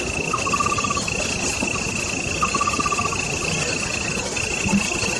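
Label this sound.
insects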